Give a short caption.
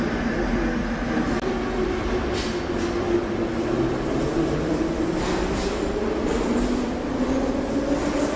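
Moscow metro train pulling out of a station platform: rumbling wheels and running gear.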